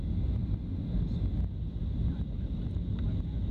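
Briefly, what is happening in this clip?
Steady cabin noise inside a Boeing 737 airliner descending on approach: a deep, even rumble of engines and rushing air, with a thin steady high whine above it.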